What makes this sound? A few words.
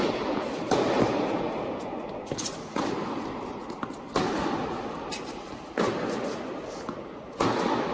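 tennis racket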